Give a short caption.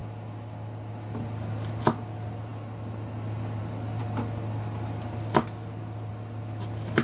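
Chef's knife chopping green bell pepper on a wooden cutting board.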